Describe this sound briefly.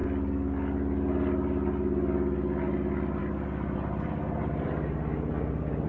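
Airplane in flight.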